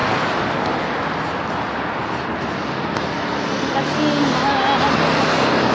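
Steady road traffic noise from passing vehicles, with faint voices in the background.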